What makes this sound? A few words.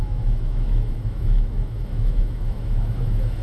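bicycle bell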